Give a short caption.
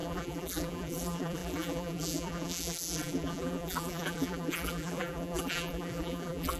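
Someone chewing fried green plantain fries: faint, irregular crunches and mouth clicks.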